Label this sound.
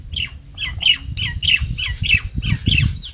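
bird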